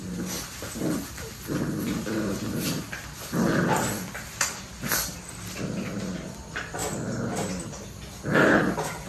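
A litter of pit bull–type puppies play-fighting, growling in short, irregular bursts that are loudest about three and a half seconds in and again near the end.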